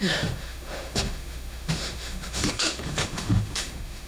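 A man's short, strained, breathy gasps mixed with scuffling knocks, coming in quick, uneven bursts.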